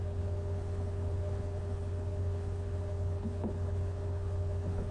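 Steady electrical hum with a couple of thin steady tones above it, and two faint taps about three and a half seconds in.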